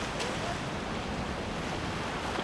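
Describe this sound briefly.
Steady rush of wind buffeting the microphone over waves and surf breaking in rough water.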